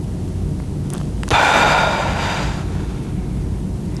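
A woman's deep breath let out in a long, slow sigh through the mouth, starting suddenly about one and a half seconds in and fading away over a second or so: a deliberate relaxing breath in a deep-breathing exercise.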